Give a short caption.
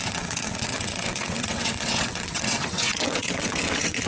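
Battery-powered Oral-B Pulsar vibrating toothbrush buzzing steadily as it lies on a wooden floor.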